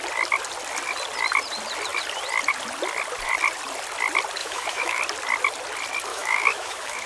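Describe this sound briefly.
Frogs calling.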